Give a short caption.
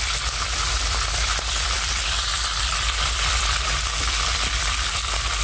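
Fish frying in shallow hot oil in a frying pan: a steady, even sizzle, with a low steady rumble underneath.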